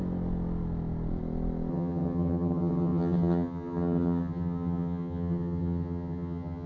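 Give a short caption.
Ducati Hypermotard 939's 937 cc L-twin engine under way on the road, its revs climbing and dropping several times as the throttle is opened and closed.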